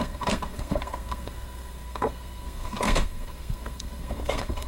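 Plastic clicks and knocks from a Lexmark X5495 all-in-one printer being handled, its lids and covers moved, with one sharp knock about three seconds in.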